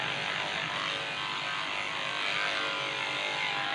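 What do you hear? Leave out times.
Electric pet hair clipper running steadily while cutting a dog's fur.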